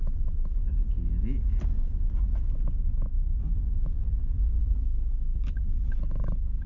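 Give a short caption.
Steady low rumble of a car driving, heard from inside the cabin.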